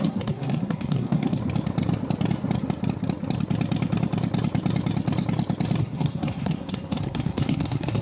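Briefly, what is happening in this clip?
Custom chopper motorcycle's engine running steadily while riding.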